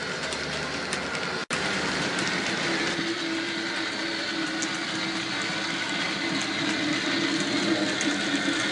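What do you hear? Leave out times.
OO gauge model trains running on the layout's track: the steady whir of the locomotive motors with faint clicking of wheels over the rail joints.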